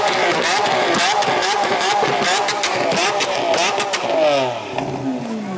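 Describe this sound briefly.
Sports car engine revving.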